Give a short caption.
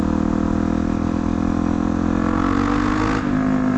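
Suzuki DRZ400SM supermoto's single-cylinder four-stroke engine running under way, ridiculously loud.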